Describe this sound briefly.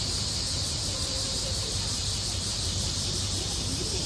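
Steady outdoor ambience: a continuous high-pitched insect drone over a low steady hum, with faint far-off voices now and then.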